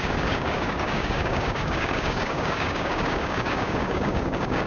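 Steady wind buffeting the microphone of a motorcycle riding at speed, a dense rushing noise with the bike's road and engine noise buried underneath.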